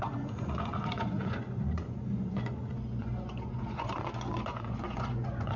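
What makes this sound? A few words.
ice cubes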